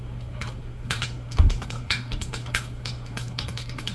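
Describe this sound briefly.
Quick runs of light clicks and taps.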